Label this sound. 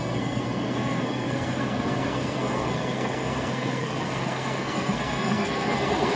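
train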